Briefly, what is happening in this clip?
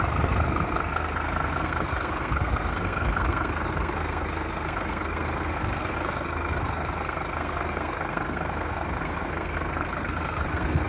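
A 2009 Scania G270 truck's nine-litre five-cylinder diesel engine idling steadily.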